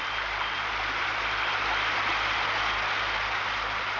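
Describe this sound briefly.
Steady rushing noise of a small wooden sailboat moving along a river.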